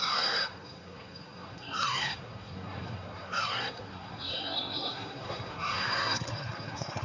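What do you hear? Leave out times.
Alexandrine parakeet chicks squawking.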